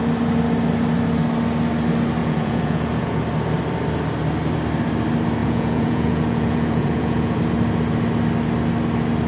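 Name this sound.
diesel generator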